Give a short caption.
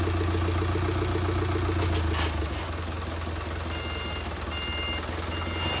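A heavy vehicle's engine running with a strong low hum.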